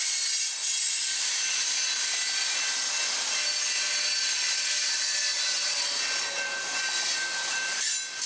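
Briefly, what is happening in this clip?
Coal hopper cars rolling past on steel wheels.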